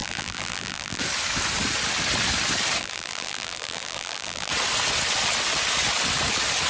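Stream water running steadily, an even hiss with no break.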